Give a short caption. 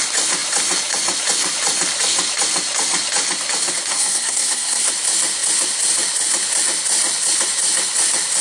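1971 Bio-Fiz model steam engine running and belt-driving a dynamo.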